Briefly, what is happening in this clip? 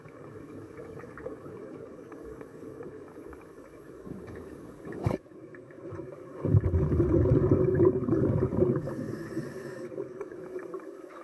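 Scuba regulator exhalations heard underwater through a camera housing.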